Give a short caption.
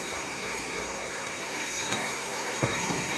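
Cordless stick vacuum running on carpet: a steady high motor whine, with the suction noise swelling and fading as the motorized brush head is pushed and pulled across the pile.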